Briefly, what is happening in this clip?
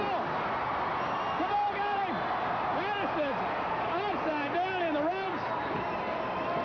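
People's voices, speaking or shouting, over steady arena crowd noise throughout.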